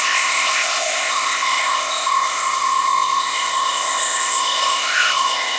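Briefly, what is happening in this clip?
Bosch GKS 185-LI cordless brushless circular saw with a Bosch Expert for Wood blade ripping a wooden beam lengthwise at full cutting depth.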